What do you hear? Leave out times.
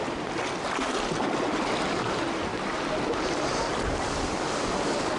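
Sea waves washing against a rocky shore, a steady surf noise.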